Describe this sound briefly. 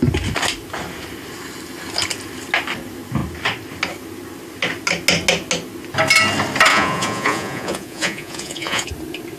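Cooking at a pot: a metal utensil knocking and clinking against an aluminium pot in scattered bursts.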